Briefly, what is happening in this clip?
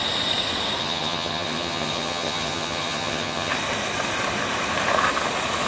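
A 2002 Dodge Stratus sedan rolling slowly past at low speed.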